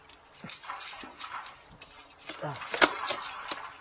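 Handling noise from a drain inspection camera's push-rod cable being worked against a snag: scattered clicks, knocks and rubbing, with a sharp click about three seconds in and a short grunt from the man just before it.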